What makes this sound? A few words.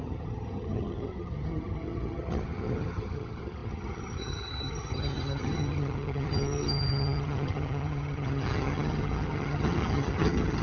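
garbage truck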